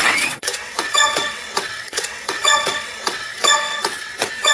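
A run of light ticks, each with a short ringing tone, coming unevenly at about two a second.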